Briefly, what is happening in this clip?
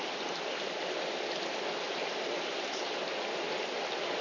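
Steady rain falling on tiled roofs and garden foliage, an even hiss with a few louder drips and ticks here and there.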